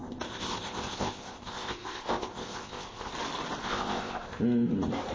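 Scissors cutting through a plastic mailer bag, with the plastic crinkling and rustling as it is pulled and handled. A brief vocal sound comes near the end.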